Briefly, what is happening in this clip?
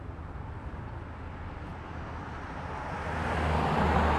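Road traffic: cars driving past on a street, their tyre and engine noise swelling as each goes by.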